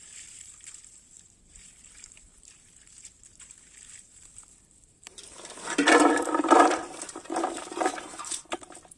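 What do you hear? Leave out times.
Water splashing in a steel bowl as chopped green beans are rinsed with water poured from a jug.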